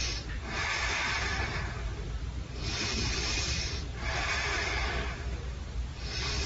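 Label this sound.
breathing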